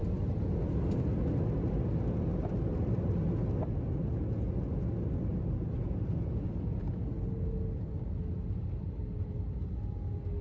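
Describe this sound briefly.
Airbus A320 landing rollout heard from inside the cabin.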